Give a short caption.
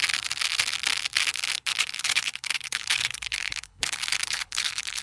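Black loop tape being peeled off a striped black, blue and green nano hook-and-loop (Velcro) base: a long, continuous crackling rip.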